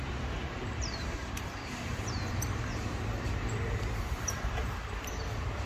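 Open-air ambience: a steady low rumble under a general hiss, with a few short, high, quickly falling bird chirps in the first half.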